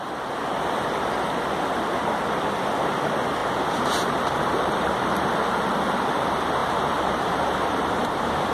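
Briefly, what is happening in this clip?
Steady rush of shallow river water running over stones.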